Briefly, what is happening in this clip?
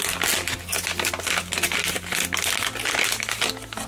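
Shiny foil blind-bag wrapper of a Funko Pint Size Heroes figure being crinkled and pulled open by hand.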